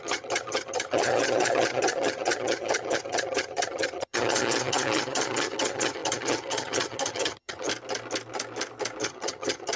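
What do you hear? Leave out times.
Homemade reciprocating solenoid engine running.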